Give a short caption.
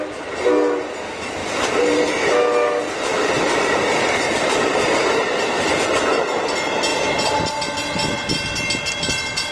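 Amtrak GE P42DC Genesis locomotive blowing its horn as it approaches with a passenger train.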